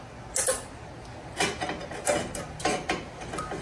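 Pliers clicking against a metal clamp on a rubber fuel line: about seven sharp, irregular metallic clicks, some with a short ring.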